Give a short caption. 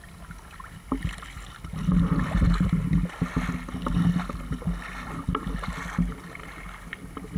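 Cocker spaniel wading and splashing through shallow seawater.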